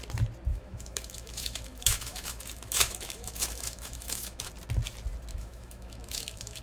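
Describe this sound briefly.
Foil trading-card packs being torn open and their wrappers crinkled as the cards are pulled out: an uneven run of sharp crackles and rustles.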